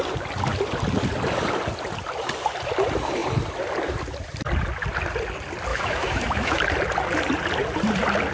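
Flooded river water sloshing and swirling around a person wading waist-deep against a strong current, an irregular splashy rush.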